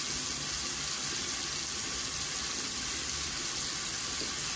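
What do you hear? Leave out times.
Bathroom sink faucet running a steady stream of water into the basin and down the open drain: an even, unbroken hiss of running water.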